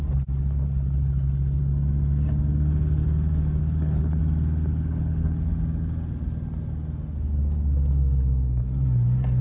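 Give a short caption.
Car engine and road noise heard from inside the cabin while driving.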